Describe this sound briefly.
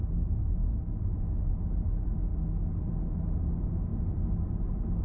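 Car being driven on city roads.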